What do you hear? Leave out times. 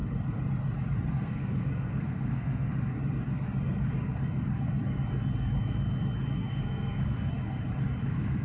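Steady low rumble of a large container ship's engine and machinery as the ship passes close by, with a faint thin high tone above it.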